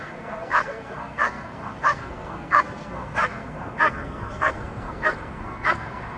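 German Shepherd barking steadily at about one and a half barks a second while guarding a motionless helper in a Schutzhund protection routine.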